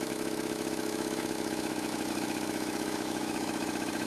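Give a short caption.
1926 Dunelt motorcycle's single-cylinder two-stroke engine running while ridden, its pitch rising and falling with the throttle.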